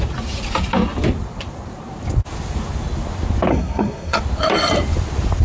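A few light knocks and clinks of kitchenware being handled on a table: a metal box grater set in a glass bowl and steadied by hand. Low wind rumble on the microphone underneath.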